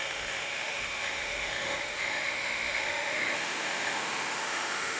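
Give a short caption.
Milwaukee 12-volt cordless jigsaw with a fine blade cutting through a plastic rear bumper, running in three long cuts with short pauses between them.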